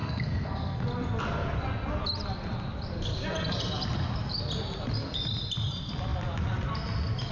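Basketball being played on a hardwood gym floor: the ball dribbling, many short high sneaker squeaks, and indistinct shouts from the players, all in the echo of a large hall.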